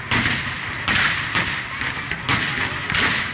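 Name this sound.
fireworks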